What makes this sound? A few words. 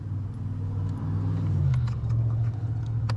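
wiring connectors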